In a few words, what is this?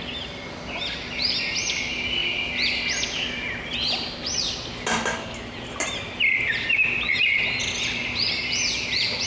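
bird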